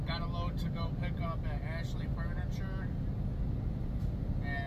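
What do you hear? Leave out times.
Steady low rumble of a semi-truck's engine and road noise heard inside the cab while driving, under a man's voice talking on and off.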